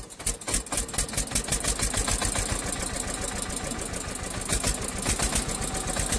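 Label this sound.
tractor engine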